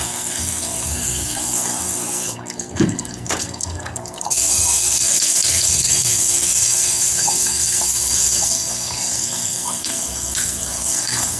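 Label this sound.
spray can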